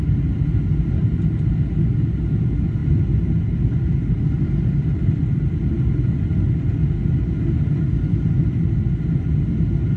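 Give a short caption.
Steady low cabin rumble of a Boeing 777-300ER climbing out: its GE90-115B engines at climb power and the airflow past the fuselage, with a faint steady high tone above it.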